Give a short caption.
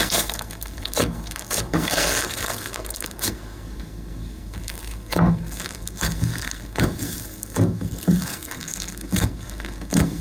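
Glossy slime being squished, stretched and kneaded by hand, giving irregular sticky pops and clicks as air pockets burst.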